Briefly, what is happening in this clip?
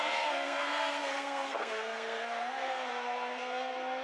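Mk2 Ford Escort rally car engine revving hard at speed, the pitch climbing and dropping again and again through gear changes and lift-offs, heard over several separate passes that cut in abruptly one after another.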